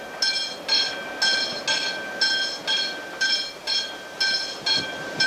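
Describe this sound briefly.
Freight train of hopper wagons running through a curve.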